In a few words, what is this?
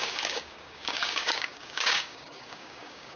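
paper packet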